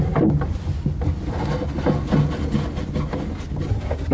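A sharp click, then faint scattered clicks and light taps of a nut driver and the plastic air duct being handled while the duct is screwed into place in a refrigerator's freezer compartment.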